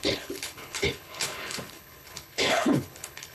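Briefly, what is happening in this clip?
A person coughing and clearing their throat.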